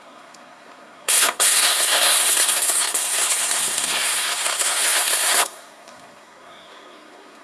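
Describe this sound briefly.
Stick (arc) welding arc burning against metal tube, in two runs.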